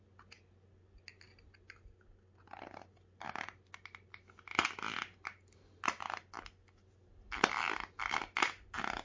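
Clear plastic coin capsule being handled and closed over a 2 oz silver coin: a run of short clicks, taps and scrapes of plastic and metal. It starts faint and gets busier from about two and a half seconds in, most of all over the last three seconds.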